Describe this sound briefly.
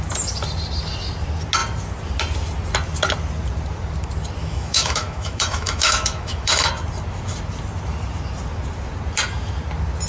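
Hex T-wrench tightening the mounting bolts of a metal gate lock: scattered, irregular sharp metallic clicks and taps, over a steady low rumble.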